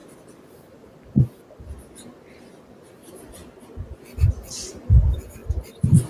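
Writing on paper: after a single click about a second in, faint scratchy strokes begin about four seconds in, with soft low bumps on the table.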